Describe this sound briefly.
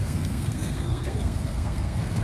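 Steady splashing and churning of water from a dense crowd of catfish thrashing at the surface as they feed.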